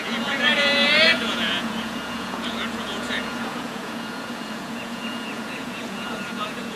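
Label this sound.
cricket bat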